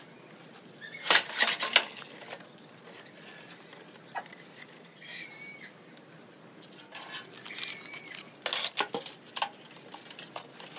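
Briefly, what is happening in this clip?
Sheet-steel desktop computer case and its motherboard being handled and pulled apart.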